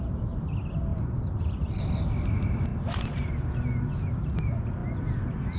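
A golf club striking a ball off the fairway: one sharp crack about two and a half seconds in, over a steady low rumble.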